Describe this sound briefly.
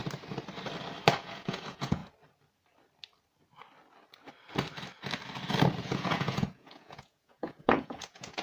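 Cardboard box being cut and opened by hand with a tool: scraping, crackling cardboard and tape sounds in bursts.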